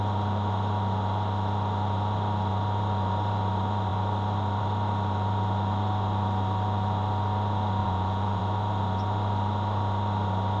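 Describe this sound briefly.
Metal lathe running at a steady speed, a low hum with a steady whine, while a 5 mm tapping drill in the tailstock chuck bores into the spinning bolt shank.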